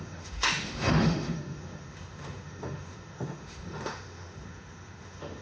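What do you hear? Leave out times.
Sheet-steel cab of a 1941 Chevrolet pickup, hanging from a lifting strap, knocking and scraping against the chassis as it is pushed into place by hand. There are a few clunks.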